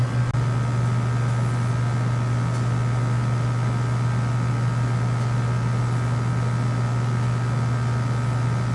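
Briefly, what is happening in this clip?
Old gas furnace running with its burners lit, giving a steady low hum, fired for a combustion test.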